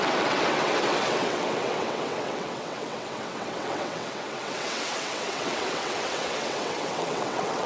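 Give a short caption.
Ocean surf: waves breaking and washing ashore in a steady rush that swells and ebbs, with three big surges and quieter lulls between them.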